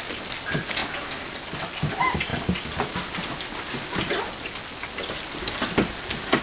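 Six-week-old Shichon puppies' paws and claws pattering and clicking on the floor as they scamper about in play, irregular light taps, with a brief faint squeak about two seconds in.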